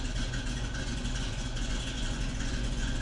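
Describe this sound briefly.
1968 Camaro's engine idling steadily after being started, with no revving.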